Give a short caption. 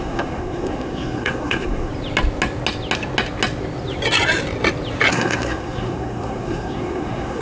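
Sharp clinks and taps of hard objects knocking together, in two runs of quick strikes, with a brief scraping between them.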